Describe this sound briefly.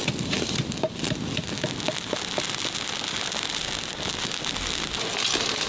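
Open wood fire crackling under a wok.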